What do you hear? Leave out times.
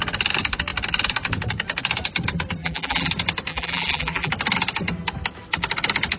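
Rapid, continuous ratcheting clicks from a NorDav swivel davit's winch as it hoists a 160 kg inflatable dinghy.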